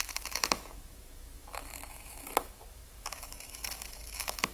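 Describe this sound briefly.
A Mesodon zaletus land snail rasping at a piece of carrot with its radula.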